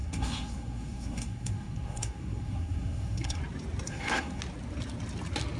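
Liberty Trike electric tricycle being pedaled along: a steady low rumble of rolling, with scattered light clicks and one sharp click about three and a half seconds in. The freshly adjusted chain and sprockets run good and quiet, with no clickety-clack.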